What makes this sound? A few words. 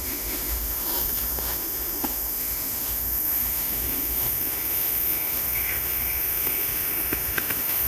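insects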